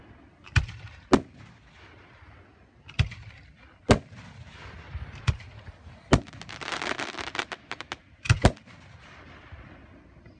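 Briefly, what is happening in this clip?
Aerial firework shells bursting in an irregular series of about twenty sharp booms, some in quick clusters.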